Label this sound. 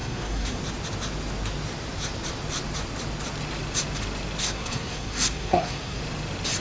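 marker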